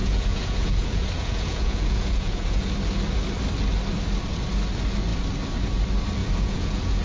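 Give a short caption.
Steady cabin noise of a car driving on a wet highway in heavy rain: low road and tyre rumble, with rain hiss on the car body and windscreen.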